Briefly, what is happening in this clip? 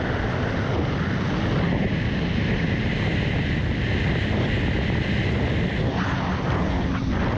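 Jet ski running at speed: a steady engine drone with a high whine that comes and goes, over the rush of water and wind.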